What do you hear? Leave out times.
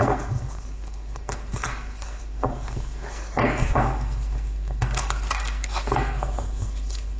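A deck of tarot cards being shuffled by hand, overhand: cards slide and slap against each other in irregular bursts of rustling, with a few sharper clacks.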